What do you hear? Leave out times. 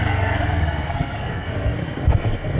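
Side-by-side UTV engine running as it drives along a snowy trail, heard from inside the open cab.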